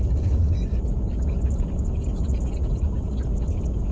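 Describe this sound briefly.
Low steady rumble heard from inside a car's cabin.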